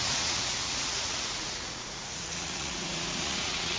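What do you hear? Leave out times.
Sea surf breaking on a rocky shore: waves crashing and foam washing around the rocks in a continuous rush that swells and eases.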